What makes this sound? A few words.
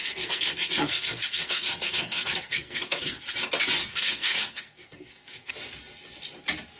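hand scraper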